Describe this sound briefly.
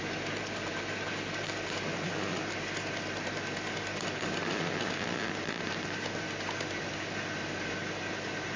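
Steady hum and whir of a Red Sea Max 130D reef aquarium's built-in pumps and fans, with a constant low drone.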